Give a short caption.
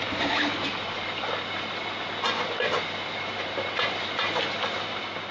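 Kitchen work.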